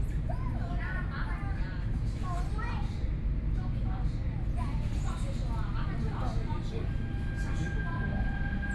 Yangpu District, Shanghai - The elderly and children
The elderly and children, from Xinjiangwancheng station to Wujiaochang station, Binaural recording, Zoom H6+ Soundman OKM II
Shanghai, China, 25 November 2013, 12:52